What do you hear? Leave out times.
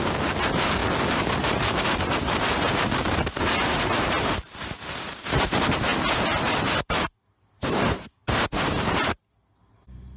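Sandpaper rubbed by hand around the inside of a motorcycle's brake drum in quick, rhythmic scrubbing strokes, taking soot deposits off the braking surface.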